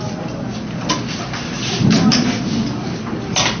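Clothes hangers clicking and clattering as garments are handled and hung on a fitting-room door, with a sharp click about a second in and another near the end.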